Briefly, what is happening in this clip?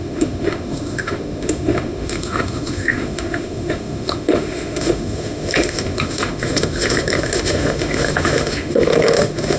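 A person biting and chewing hard slate pencil sticks.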